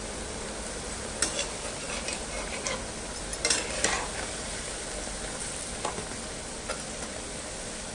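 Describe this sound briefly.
Moong dal pakoras deep-frying in hot oil in a kadai over a medium gas flame, a steady sizzle, with a few short clinks of a metal slotted spatula against the pan as they are turned.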